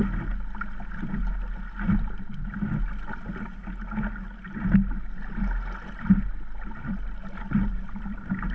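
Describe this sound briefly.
Sabot sailing dinghy under way in a 10–15 knot breeze: wind buffeting the camera microphone in uneven gusts, with water rushing and splashing along the hull.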